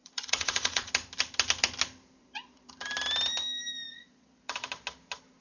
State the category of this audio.
Sound effects > Objects / House appliances